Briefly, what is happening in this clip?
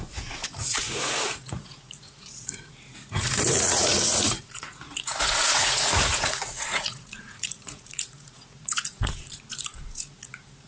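Crunching and chewing of a crispy breaded fried chicken wing close to the microphone.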